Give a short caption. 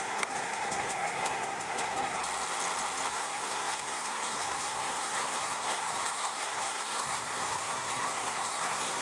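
Electric-powered cargo cable car running along its cable: a steady, loud mechanical rattle with a fast, even ticking from its drive and the pulleys running on the wire rope.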